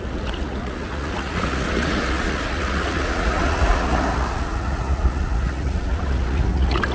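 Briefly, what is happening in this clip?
Small waves washing onto the shore.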